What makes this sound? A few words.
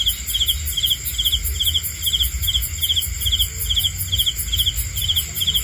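cricket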